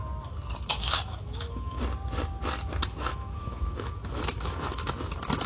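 Crunching and chewing a Doritos tortilla chip: a run of sharp, crisp crunches, loudest about half a second in, then scattered smaller crunches.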